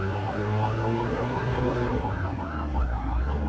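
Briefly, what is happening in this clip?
Emergency siren sounding a fast, repeating yelp. At times a slower siren wails up and down beneath it. Motorcycle engine and road rumble run underneath.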